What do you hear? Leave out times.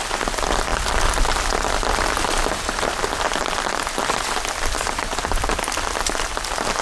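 Steady rain falling, made up of many small drop ticks. Over it comes the rustle and crinkle of a pop-up tent's fabric being handled and pulled into shape.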